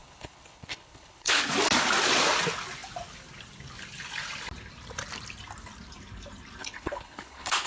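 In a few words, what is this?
water balloon burst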